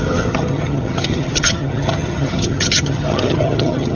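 Crab pot line being hauled in hand over hand over a wooden pier rail, with a few short rope swishes over a steady low background rumble, and faint voices.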